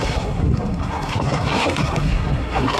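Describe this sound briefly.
Steady low hum of a fishing boat's motor.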